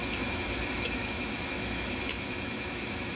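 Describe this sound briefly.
Steady background hum, with a few faint, sharp metallic clicks as a pick works among the rollers of a Chrysler 727 transmission's reverse sprag (roller clutch), trying to straighten a roller that has turned sideways and will not go in.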